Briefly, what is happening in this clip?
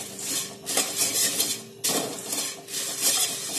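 Puffed rice being dry-roasted in a kadai and stirred with a spatula.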